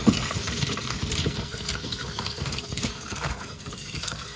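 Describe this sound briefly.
Water trickling and splashing aboard a fishing boat.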